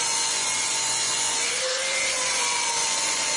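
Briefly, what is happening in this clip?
Angle grinder with a thin abrasive cut-off disc running at full speed.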